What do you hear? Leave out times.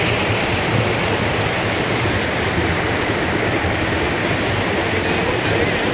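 Mountain stream running over a rocky bed: a steady, even rush of water.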